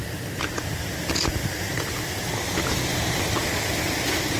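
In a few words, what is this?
footsteps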